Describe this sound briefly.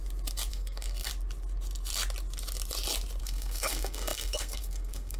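Foil wrapper of a trading-card pack being torn open and crinkled.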